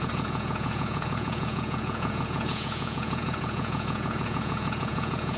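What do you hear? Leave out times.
VM/BMW D190 marine diesel engine running steadily at idle, with water splashing from its outlet hose onto the pavement. The engine runs badly, which the owner puts down to a leaking shaft seal at the front of the injection pump.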